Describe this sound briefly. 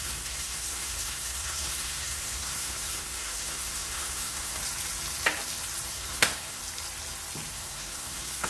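Onions and green capsicum sizzling in oil in a non-stick pan as a wooden spatula stirs tomato sauce through them.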